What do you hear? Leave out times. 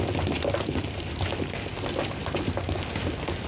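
Hands squeezing and crumbling blocks of reformed gym chalk mixed with fine sand: crunching made of many small cracks close together, as the blocks break apart and powder falls.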